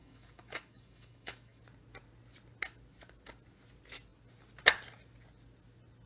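Tarot cards being handled and shuffled: irregular soft snaps and rustles, the loudest one about five seconds in.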